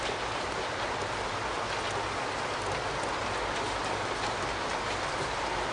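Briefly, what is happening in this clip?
Steady rain falling, an even, unbroken hiss of many drops with no change in strength.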